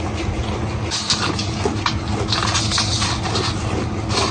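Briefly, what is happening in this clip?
Goat eating Oreo biscuits from a metal bowl: scattered crunching and licking clicks.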